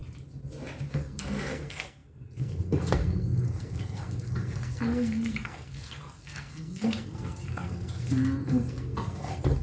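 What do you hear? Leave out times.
Wooden pestle pounding and churning soaked rice in a steel pot: wet squelching and sloshing with dull knocks, the rice being ground by hand into dosa batter.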